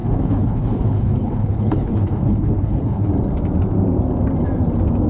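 Wind rumbling on the microphone of a camera riding along on a moving bicycle, a steady low noise, with a few faint clicks about one and a half seconds in and again in the second half.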